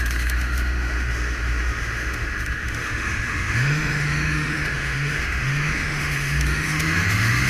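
Snowmobile engine running while riding, over a steady hiss. Its pitch steps up about halfway through, dips briefly, then climbs again near the end as the sled speeds up.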